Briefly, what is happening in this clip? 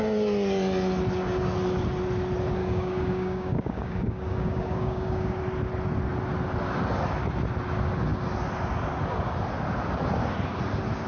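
Freeway traffic passing close by: a steady rush of tyres and engines.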